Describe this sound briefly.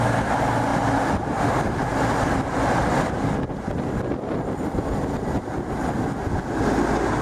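Class 222 Meridian diesel multiple unit running through at speed.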